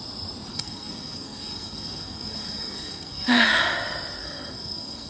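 Crickets chirring steadily in one high, continuous tone, with a faint click just under a second in and a single breathy sigh from a man about three and a half seconds in.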